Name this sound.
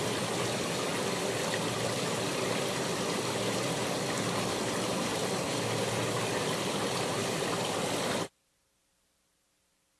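waterfall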